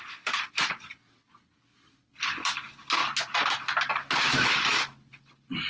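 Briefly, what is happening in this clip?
Mirrored sliding closet doors being slid on their tracks, with knocks and rustling as things are moved about in the closet.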